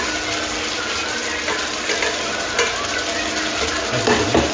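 Fish stew sizzling in a frying pan, with faint small clinks, then two sharp metal clanks about four seconds in as a stainless steel pot is set down on the glass-ceramic cooktop.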